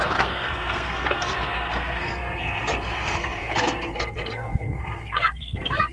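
A motor vehicle's steady engine noise, with a low hum, slowly fading as if it passes by. A few short bird calls come near the end.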